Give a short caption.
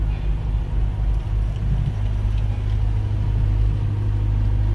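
The engine of a self-propelled truck-washing machine running steadily under way, with a strong low hum.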